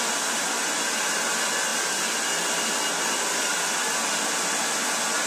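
Electric countertop blender running at full speed with a steady, even whir, grinding sausage and a little water into a paste.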